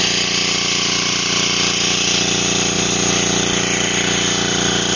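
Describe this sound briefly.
A 5000-watt GB5000 portable generator's engine running steadily while powering the house through its twist-lock outlet.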